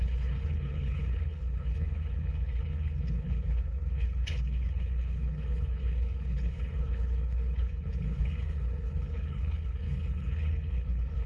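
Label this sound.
boat engine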